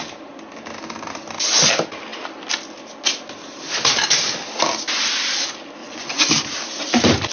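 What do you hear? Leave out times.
A cardboard shipping box being opened and unpacked by hand: flaps folding back, a paper booklet and foam packing pulled out.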